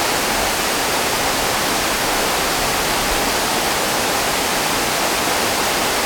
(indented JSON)
{
  "title": "Leibstadt AKW, Schweiz - Im Kühlturm eines AKW",
  "date": "2001-10-14 11:43:00",
  "description": "Heiss, feucht, Regen\nNovember 2001",
  "latitude": "47.60",
  "longitude": "8.19",
  "altitude": "324",
  "timezone": "Europe/Zurich"
}